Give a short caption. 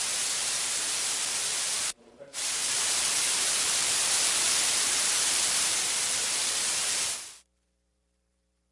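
Loud steady static hiss on the audio feed, cutting in and out abruptly.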